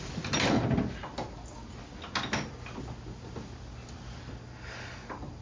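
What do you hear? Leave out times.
A bedroom door's latch clicks and the door is pushed open.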